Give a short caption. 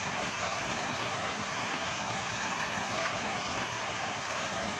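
Tubewell water gushing from the outlet pipe and splashing into a brick tank, a steady rushing.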